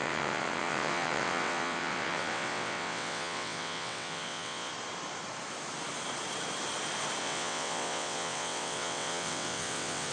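Sea surf: a steady rushing noise of waves breaking and washing onto a sandy beach.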